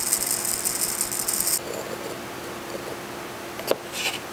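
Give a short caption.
Granular black powder pouring from a glass jar into a metal jar lid.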